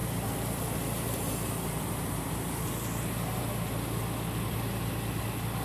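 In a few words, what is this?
machine hum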